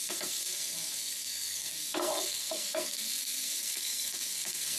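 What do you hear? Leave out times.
Shrimp, peppers and onions sizzling steadily on a Blackstone E Series electric indoor griddle.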